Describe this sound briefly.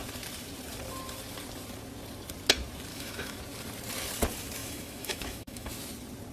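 Beaten egg sizzling faintly in a square nonstick egg-roll pan as a rolled omelette is cooked and rolled, with a few light taps of a silicone spatula against the pan.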